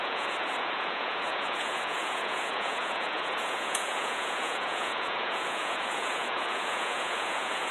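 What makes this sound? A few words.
rain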